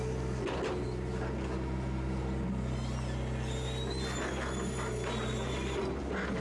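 Hydraulic excavator heard from inside the cab: the diesel engine runs steadily under load while the arm and bucket work. Repeated mechanical clicks and creaks come through, some with a short high squeak.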